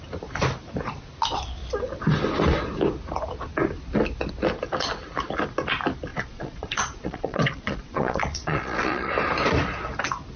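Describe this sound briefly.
Close-miked chewing and mouth sounds of someone eating an M&M's McFlurry by the spoonful: wet chewing with crunching of the candy pieces, mixed with small clicks of the plastic spoon in the paper cup. The sounds come in busier spells with short lulls between them.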